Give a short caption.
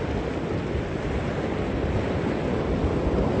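Ocean surf.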